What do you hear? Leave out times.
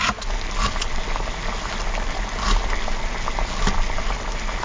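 Knife tapping sharply on a cutting board as ginger is sliced, over water boiling in a pot on a small gas stove.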